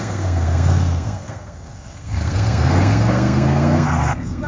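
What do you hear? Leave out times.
Chevrolet K1500 pickup's engine revving up and falling back over and over as the truck spins its wheels on snow and slush.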